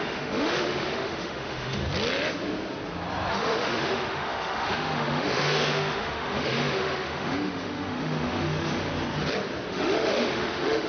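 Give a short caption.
Monster Mutt Dalmatian monster truck's supercharged V8 engine revving hard again and again.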